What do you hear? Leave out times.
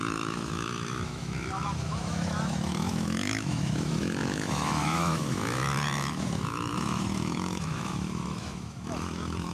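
Several 150cc-class motocross dirt bikes racing on a dirt track, their engines revving up and down as riders pass and pull away, pitch rising and falling with overlapping bikes. Crowd voices chatter underneath.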